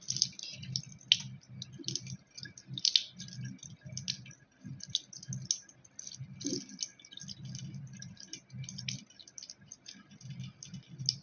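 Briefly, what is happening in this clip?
Cat lapping water from a trickle at a tap, a rapid run of small wet clicks, with water dripping into a ceramic sink.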